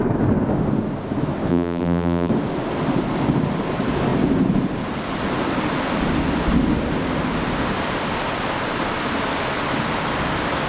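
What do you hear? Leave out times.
Steady heavy rain with rolling thunder.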